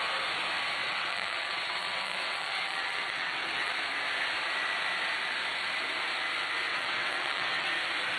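Model trains running on the layout: a steady, unbroken whirring hiss.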